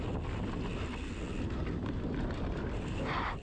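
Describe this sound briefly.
Mountain bike riding fast down a dirt trail: a steady rush of wind on the microphone over tyres rolling on packed dirt, with the bike rattling over bumps.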